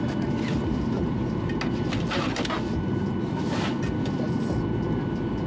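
Steady low hum inside a parked airliner's cabin, with a few sharp clicks and knocks about two seconds in as an overhead luggage bin is handled and shut.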